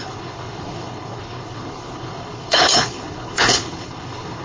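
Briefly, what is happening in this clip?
Dishes and utensils being set down and handled on a table.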